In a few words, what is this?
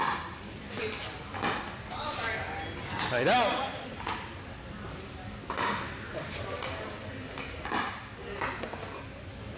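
pickleball paddle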